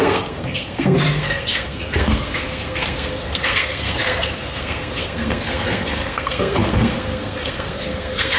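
A plastic rice paddle stirring ears of corn in a large aluminium pot of water, with scattered knocks and clinks against the cobs and the pot.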